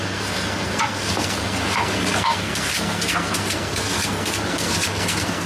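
Serrated crinkle-cut knife shaving slices off a green fruit held in the hand, in irregular crisp cutting strokes about one or two a second. A steady low hum runs underneath.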